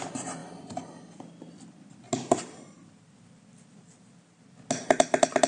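Hands handling a plastic portable Bluetooth speaker: a USB stick pushed into its port and its buttons pressed, giving scattered clicks and a fast run of small clicks near the end.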